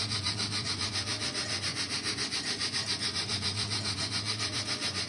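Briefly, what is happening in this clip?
MKC Designs train kiddie ride running.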